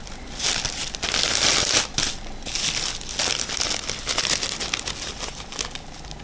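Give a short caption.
Clear plastic shrink-wrap on a CD case being slit with a folding knife and peeled off.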